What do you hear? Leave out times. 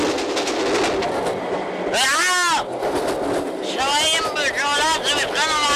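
Steady running noise of a train carriage under raised voices.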